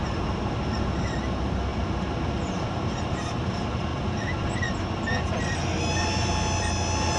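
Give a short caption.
Cessna 172 in the landing flare.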